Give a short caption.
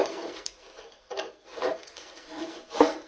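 Irregular handling noises.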